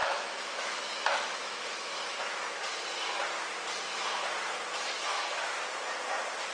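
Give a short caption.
Lowrider hydraulic suspension running a switch program.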